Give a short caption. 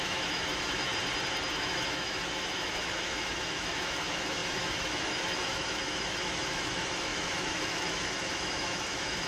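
Steady cockpit noise of a Fouga Magister in flight: its twin Turbomeca Marboré turbojets are running with a constant high whine over an even rush.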